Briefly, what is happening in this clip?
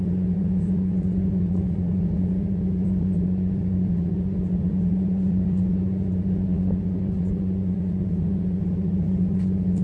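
Fishing boat's engine running steadily: a constant low drone with a strong hum and a few fainter tones above it, unchanged throughout.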